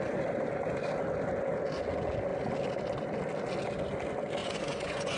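Cruiser skateboard's wheels rolling on rough asphalt, a steady rumble with a few sharp clicks as the wheels cross cracks.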